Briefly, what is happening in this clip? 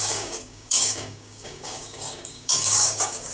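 A spatula scraping and stirring thick yogurt masala around a kadai in uneven bursts, with a few sharp knocks of the spatula against the pan. The yogurt curry is being stirred continuously on a low flame.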